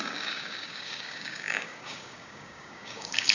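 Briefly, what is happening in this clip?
Hot chocolate being poured from a metal saucepan into glass mugs. It pours in two stretches.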